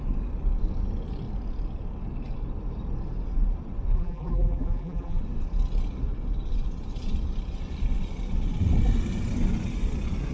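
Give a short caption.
Car road noise on an expressway: a steady low tyre and engine rumble.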